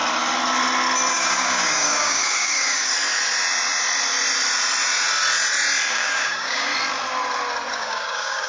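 Abrasive chop saw grinding through steel exhaust tubing, a steady loud cutting noise. About two-thirds of the way through, the cut finishes and the motor winds down with a falling whine.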